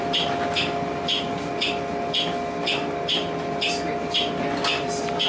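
Cabin of a New Flyer Xcelsior XHE40 hydrogen fuel-cell bus driving slowly: a steady hum with two held tones, and a sharp tick repeating evenly about twice a second.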